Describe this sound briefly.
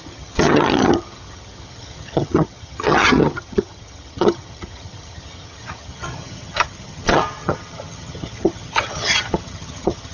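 A large knife chopping raw whole chickens on a wooden cutting board.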